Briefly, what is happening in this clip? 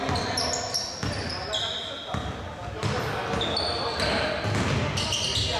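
Basketball game sounds in a large, echoing indoor hall: the ball bouncing on the hardwood court, with players' voices calling out on the court.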